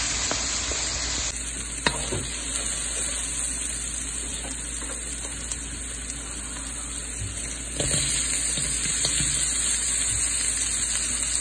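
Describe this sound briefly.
Chopped garlic sizzling in melted butter in a steel pan, with a wooden spatula stirring and scraping against the metal in scattered light ticks.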